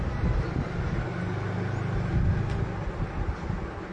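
Steady low rumble with a hiss over it, a continuous background noise.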